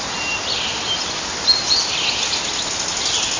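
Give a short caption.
Insects chirping in a steady, high-pitched trill of rapid pulses.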